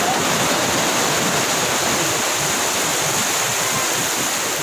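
Steady, even rushing of running water, slowly fading a little in level.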